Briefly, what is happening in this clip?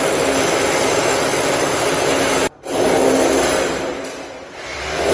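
Handheld electric power tool cutting into a brick wall, running in several long bursts that stop and restart, some winding down before the short pauses.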